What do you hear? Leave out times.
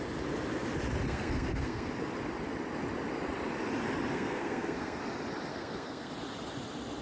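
Small ocean waves breaking and washing up a sandy beach, with wind buffeting the microphone.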